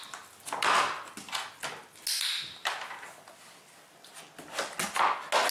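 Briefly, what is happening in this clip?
A border collie's paws and nails tapping and clattering on a plastic tub lid and a hardwood floor, in scattered bursts of knocks and clicks.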